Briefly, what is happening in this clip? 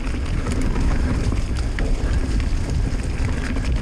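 Norco Range 29 mountain bike riding down a dirt and leaf-litter singletrack: a steady low rumble of tyres and wind on the camera microphone, broken by frequent short rattles and knocks of the chain and frame over bumps and roots.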